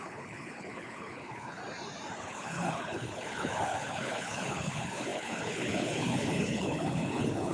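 Sea waves breaking on a sandy beach: a steady rushing surf that swells about two and a half seconds in and is loudest near the end.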